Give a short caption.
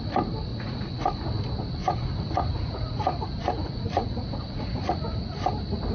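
Cleaver chopping green onions on a wooden cutting board.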